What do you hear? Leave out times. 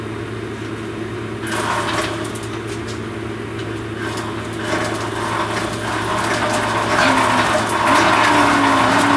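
Electric drive motor of a 2009 Zero MX dirt bike, on a stand, spinning the new rear sprocket and chain under light throttle.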